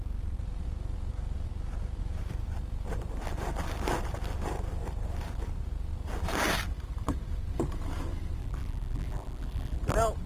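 Grass and leaves rustling and scraping against an RC glider's wing-mounted camera as the plane lies nosed into a hole in rough ground, in irregular bursts with a louder scrape about six and a half seconds in and a few sharp clicks just after, over a steady low hum.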